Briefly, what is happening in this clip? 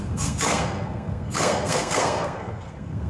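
Several short bursts of knocking and rattling as parts of a Daewoo forklift are worked on by hand during dismantling.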